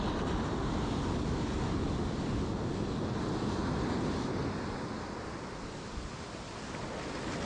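Ocean surf breaking close by on a sandy beach: a wave crashes right at the start and its whitewater rushes up the shore, the wash easing off over the second half.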